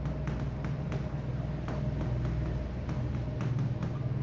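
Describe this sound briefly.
Stylus tapping and clicking against the glass screen of an interactive smart board while writing, in short irregular strokes over a steady low hum.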